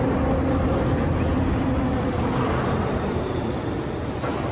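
A 35-tonne overhead travelling crane carrying a suspended railcar across the works: a steady electric drive drone with a low hum, getting slightly quieter toward the end.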